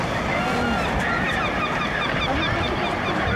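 Gulls calling in a run of short, quickly repeated cries, over steady background crowd chatter.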